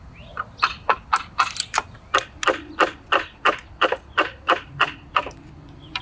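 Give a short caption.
A wooden baton tapping the spine of a fixed-blade knife, driving the blade into a peeled wooden stick.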